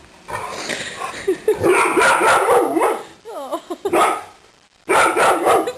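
Dog barking in loud bursts, with a run of short high whines between them about three seconds in.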